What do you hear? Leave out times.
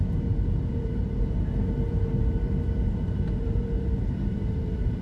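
Cabin noise inside a Boeing 737-700 taxiing, its CFM56-7B engines at taxi power giving a steady rumble.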